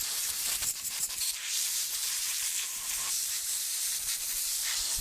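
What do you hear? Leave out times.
Aerosol carburetor cleaner spraying into a small-engine carburetor.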